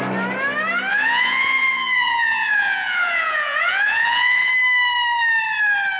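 A single wailing, siren-like tone that rises over about two seconds and sinks slowly. About three and a half seconds in it swoops up again, then sinks slowly once more.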